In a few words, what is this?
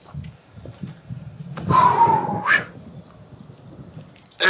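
bird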